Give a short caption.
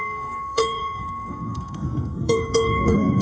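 A large cowbell on a walking cow's collar clanking with the animal's steps: about eight irregular strikes, some in quick pairs, each ringing on with a clear metallic tone.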